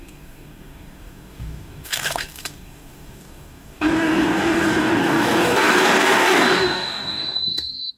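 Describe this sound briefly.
High-powered countertop blender puréeing dried red chilies, garlic and fruit into a thick paste.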